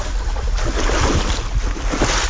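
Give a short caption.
Water splashing and sloshing as a runner wades through a mud-run water obstacle, with heavy wind rumble on the microphone.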